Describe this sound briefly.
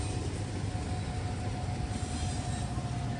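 Norfolk Southern freight train rolling past with its mid-train distributed-power diesel locomotives.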